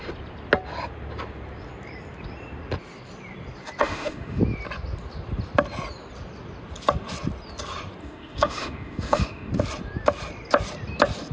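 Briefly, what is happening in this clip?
A blade chopping on wood.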